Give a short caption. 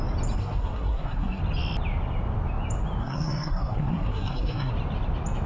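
Birds chirping and trilling in quick repeated bursts over a steady background hiss and hum.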